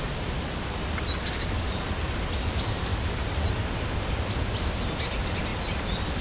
This recording was made using a Zoom H4N, in the woodlands at Embercombe. A fallow deer can be heard 'barking' and moving through the undergrowth. Embercombe is one of the core rewilding sites in Devon Wildland, as well managing the land for nature it is a retreat centre. This recording is part of a series of recordings that will be taken across the landscape, Devon Wildland, to highlight the soundscape that wildlife experience and highlight any potential soundscape barriers that may effect connectivity for wildlife.
England, United Kingdom, 21 July 2022